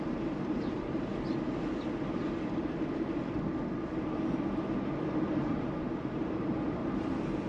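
Steady road and engine noise heard inside a moving car's cabin: an even low rumble at a constant level.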